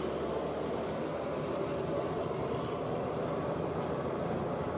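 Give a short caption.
Large coach's diesel engine pulling uphill under load as the bus passes close by and climbs away, a steady loud drone.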